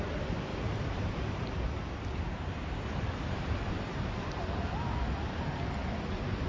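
Steady outdoor city-square background noise with wind rumbling on the microphone and faint distant voices.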